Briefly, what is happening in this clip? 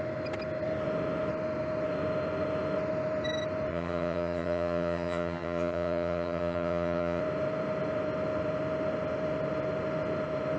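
Steady whine with a hiss from a bench fan running.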